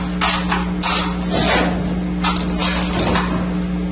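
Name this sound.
ratchet wrench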